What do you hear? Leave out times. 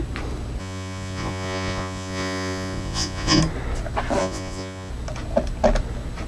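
Several light clicks and taps of an aux cable's 3.5 mm plug being handled and pushed into the speaker's front-panel jack.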